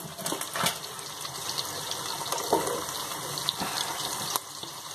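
Chopped onions sizzling steadily in hot oil and butter in a pan, with a few light knocks and scrapes as pieces of sweet red pepper are pushed off a wooden chopping board into the pan.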